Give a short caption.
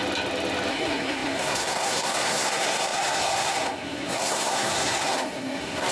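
Small wood lathe running while a turning tool cuts a spinning wooden blank: a continuous rough shaving hiss over the motor's steady hum.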